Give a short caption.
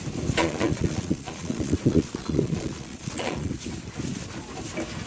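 A team of two harnessed donkeys walking and pulling a wagon across grass: steady rustle of hooves and wheels in the grass, with small clinks of trace chains and harness hardware.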